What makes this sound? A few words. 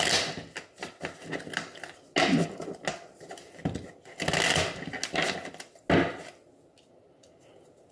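playing cards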